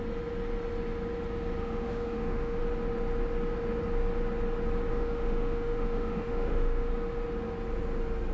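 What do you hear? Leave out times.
Case IH Steiger 580 four-wheel-drive tractor driving along a field road, heard from inside the cab.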